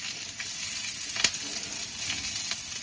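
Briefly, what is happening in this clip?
Sliced onions sizzling in hot avocado oil in a stainless steel skillet, just added to the pan.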